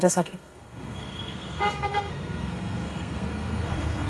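Low, steady road-traffic rumble with a short vehicle horn toot about two seconds in.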